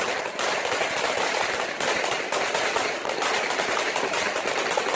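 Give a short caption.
A long string of Chinese firecrackers (鞭炮) going off in a dense, rapid, unbroken rattle of bangs.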